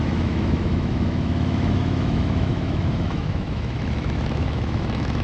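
Harley-Davidson Road Glide's V-twin engine running steadily at cruising speed with road noise, heard from on the motorcycle.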